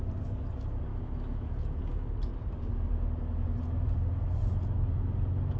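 Semi-truck's diesel engine running steadily as the truck creeps forward, with faint scattered clicks and rattles. The engine grows a little louder about three and a half seconds in.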